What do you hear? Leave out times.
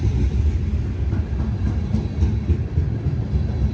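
Tank cars of a crude oil unit train rolling past, their steel wheels clicking steadily over the rail joints above a low rumble.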